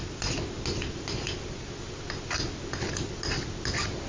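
Irregular light clicks and taps of small metal parts being handled and set against a wooden rifle stock, about a dozen in all, the loudest about halfway through.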